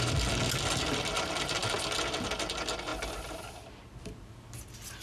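Plastic LEGO gears driven by a half-horsepower furnace blower motor, meshing and clicking as a paper strip is fed through them. The running sound fades away about two and a half to three and a half seconds in.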